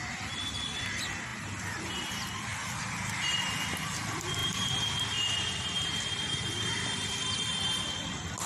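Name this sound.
crow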